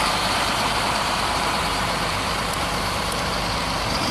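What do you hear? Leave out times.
Heavy truck's diesel engine idling steadily.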